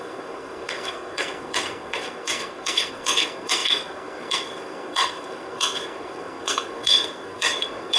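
A utensil scraping and knocking against the inside of a glass mixing bowl as batter is scraped out: quick sharp clicks, about two a second, starting about half a second in, the later ones with a short ringing of the glass.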